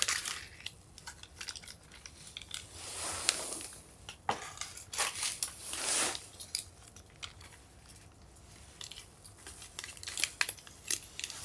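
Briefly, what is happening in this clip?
Plastic food packets crinkling and being torn open by hand, in a run of irregular rustles and crackles.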